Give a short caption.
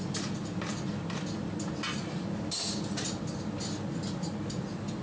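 Steady hum of kitchen ventilation under scattered light clicks and knocks of kitchen utensils and dishes.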